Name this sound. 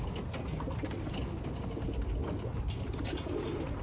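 pigeon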